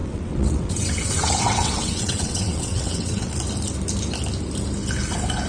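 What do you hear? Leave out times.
Water poured in a steady stream from a cup into a stainless steel pot of dry rice, splashing onto the rice and the pot.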